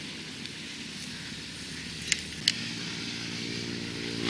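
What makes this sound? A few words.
engine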